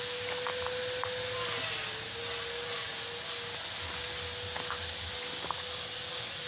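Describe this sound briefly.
Electric motor of a workshop machine running with a steady whine and hiss.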